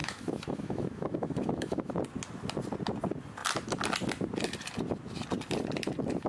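Hands handling a plastic Kinder Joy toy capsule and peeling its printed plastic seal off: plastic crinkling, crackling and clicking, thickest around the middle and near the end, over a steady low rushing noise.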